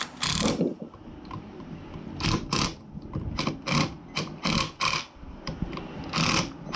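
Irregular short clicks and clacks of hand tools and small bolts working on the scooter engine, as the 8 mm bolts holding the plastic cooling fan to the flywheel are run in. The clicks come a few at a time, in small clusters.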